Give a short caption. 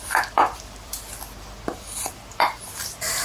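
Kitchen pan sounds: a wooden spatula knocking and scraping against a non-stick frying pan of thick curry gravy.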